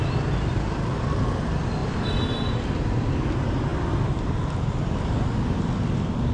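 Steady road traffic noise from passing vehicles, with a brief high-pitched beep about two seconds in.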